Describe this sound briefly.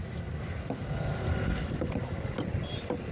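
A large curved fish knife chopping a longfin trevally into steaks on a wooden block.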